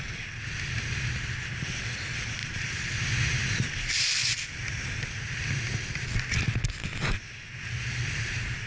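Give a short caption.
Splitboard riding down through snow, a steady rushing hiss of the board sliding over the surface.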